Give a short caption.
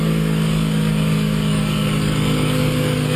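Mazda 323's swapped KLZE 2.5-litre V6, through headers and a stock MX-3 V6 exhaust, at full throttle on a chassis dyno with the nitrous shot engaged, heard from inside the cabin.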